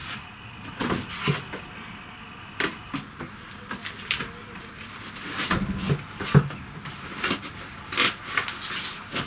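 Someone moving about and handling things in a small boat cabin: scattered light knocks and clicks at irregular intervals, the loudest a sharp knock about six and a half seconds in.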